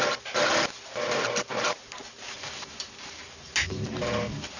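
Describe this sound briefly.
Domestic sewing machine stitching a lining seam in short runs, starting and stopping about fifteen times, including backstitching in two spots.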